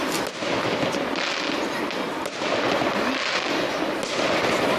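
Aerial fireworks shells bursting: a few sharp bangs, the loudest near the end, with stretches of hissing between them.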